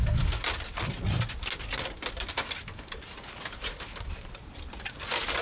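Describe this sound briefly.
Thin split-bamboo strips rustling, scraping and clicking against each other as they are threaded by hand into an open-weave basket, in irregular bursts.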